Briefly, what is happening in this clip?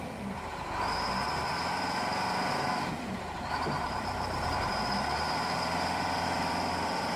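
Terex 72-41 wheel loader's diesel engine running under load, revving up and down as the loader drives and raises its bucket, with a steady high whine over the engine note.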